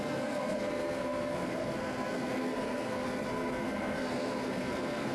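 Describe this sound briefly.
Dry offset cup printing machine running at speed: a steady mechanical running noise with several steady tones, unchanging throughout.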